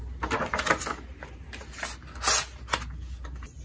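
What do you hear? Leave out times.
A paper planner being handled: pages turned and rustled and the cover rubbed, in irregular short rustles with a few sharper ones.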